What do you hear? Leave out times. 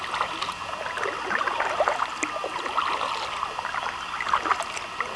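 Kayak paddling: paddle blades dipping and splashing in the water in uneven strokes.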